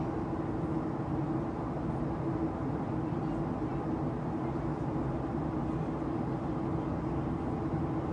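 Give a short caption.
Steady cabin noise inside a Boeing 737-800 in flight: a constant rush of air over the fuselage with the drone of its CFM56-7B engines, several steady low hums running underneath without change.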